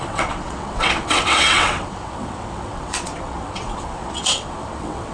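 Light clicks and a brief rubbing scrape about one and a half seconds in from an Avid SD7 brake lever and its cable being fitted to a bike's handlebar, with one sharper click about four and a half seconds in.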